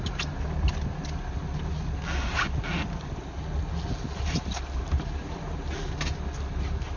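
Fishing boat's engine running steadily, a low hum, under wind and water noise, with a few short bursts of noise.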